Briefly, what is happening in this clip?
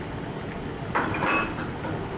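Tomato sauce simmering in a skillet with eggs in it, a steady bubbling hiss.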